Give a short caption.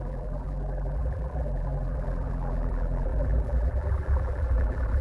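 A four-wheel-drive vehicle's engine running as it drives slowly along a muddy dirt track, growing steadily louder as it approaches.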